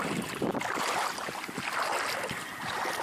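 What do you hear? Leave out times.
Small sea waves lapping and splashing at the sandy water's edge, rising and falling in uneven surges.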